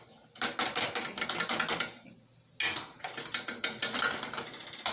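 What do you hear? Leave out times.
Metal spoon scraping and clicking rapidly against the bottom of an aluminium pudding mould while stirring sugar as it melts into caramel.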